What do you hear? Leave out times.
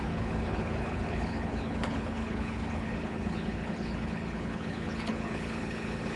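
1982 Mack R-series truck's diesel engine idling loudly and steadily on jumper leads, after it has sat unused for a while.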